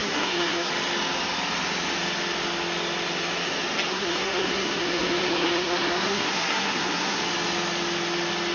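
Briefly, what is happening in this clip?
iRobot Roomba e5 robot vacuum starting its cleaning run: after a brief quiet moment.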